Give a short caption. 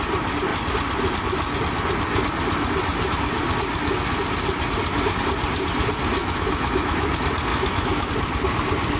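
Small diesel engine running steadily at working speed, driving a paddy threshing drum, with a dense, even knocking beat under a loud continuous machine noise.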